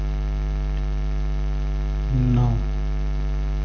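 Steady electrical mains hum in the recording, with a stack of evenly spaced overtones.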